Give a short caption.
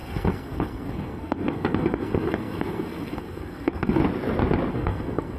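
Aerial fireworks shells bursting in quick succession: a dense run of sharp bangs and crackles over a continuous low rumble.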